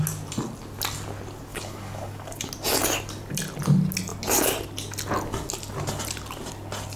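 Close-miked chewing of a mouthful of rice and curry eaten by hand, with irregular wet smacks and clicks. A steady low hum runs underneath.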